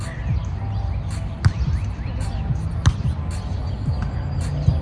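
Sharp impacts of a volleyball in play, a few hard slaps spaced a second or more apart, the loudest near the end, over steady low background noise.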